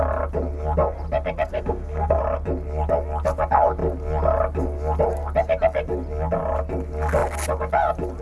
Nazarè, didjeridoo over the ocean
a young woman plays didjeridoo, looking at the ocean